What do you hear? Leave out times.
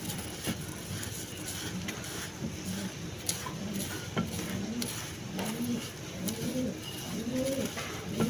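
Domestic pigeon cooing.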